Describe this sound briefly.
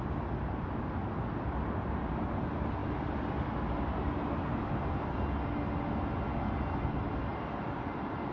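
Road traffic passing.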